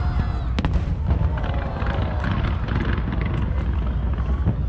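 Aerial fireworks shells bursting: a sharp bang about half a second in and two more near the end, over a steady low rumble.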